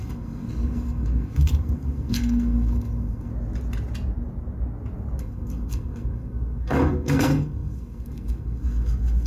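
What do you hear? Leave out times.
Small tools and materials handled on a wooden desk: about a dozen irregular clinks and knocks.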